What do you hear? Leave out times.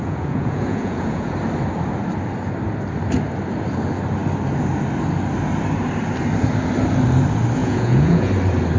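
City road traffic: cars passing in a steady noise, with engine pitch rising as vehicles pull away a couple of times in the latter half.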